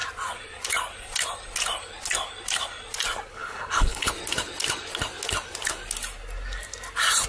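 Close-miked mouth sounds: sharp tongue clicks and dry mouth pops in quick, irregular succession, about two a second, with one louder dull thump about three and a half seconds in.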